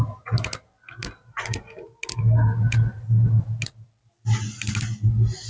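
Board duster wiping a chalkboard in rubbing strokes, with scattered light clicks and knocks, mostly in the first few seconds.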